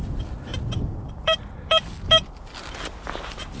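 Steel spade digging in heavy, sticky clay soil, with scattered scraping knocks of the blade. Around the middle come three short, evenly spaced beeps from the metal detector, sounding on the target.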